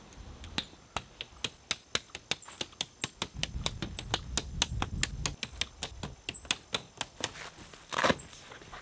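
A fast run of sharp plastic clicks, several a second, as tent clips are snapped onto the dome tent's poles while it is pitched. A louder rustle comes near the end.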